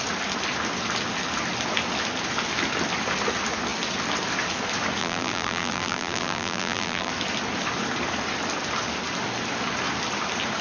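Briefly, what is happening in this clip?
Steady rain falling on grass and a wet concrete sidewalk. Countless small drop hits blend into an even hiss that holds at the same level throughout.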